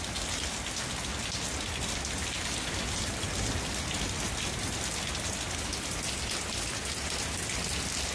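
Steady heavy rain falling, a constant hiss of many close drop hits with no let-up.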